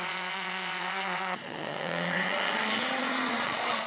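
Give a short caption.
Rally cars driven hard through corners on snow: engines revving up and down, the revs swinging repeatedly as they are throttled through slides, one car after another with abrupt cuts between them. Among them are a Mitsubishi Lancer Evolution and a BMW E30 M3.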